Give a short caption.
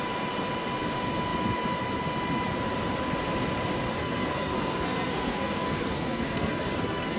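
Steady noise of an HH-60 Pave Hawk helicopter in flight, heard from the open cabin door.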